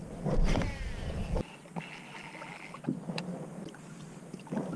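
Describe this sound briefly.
Paddling a plastic sit-in kayak: paddle strokes splashing in the water in uneven bursts, with scattered sharp knocks of the paddle and gear against the hull.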